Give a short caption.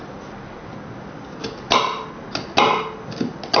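Kitchen knife cutting a red onion on a bamboo cutting board.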